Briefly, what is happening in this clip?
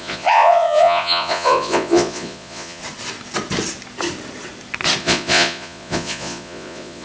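A dog pawing and nosing crumpled brown packing paper, making long stretches of rustling and crinkling.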